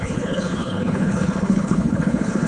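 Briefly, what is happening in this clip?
Coaxial-rotor Kamov firefighting helicopter flying with a water bucket slung on a long line.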